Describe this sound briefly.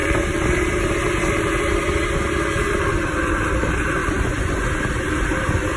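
Steam whistle of Nickel Plate Road 765, a 2-8-4 Berkshire steam locomotive, sounding several notes at once in long, loud blasts.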